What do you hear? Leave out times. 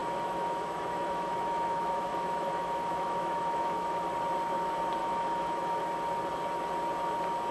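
Steady background hiss under a constant high-pitched whine, with no distinct sounds standing out.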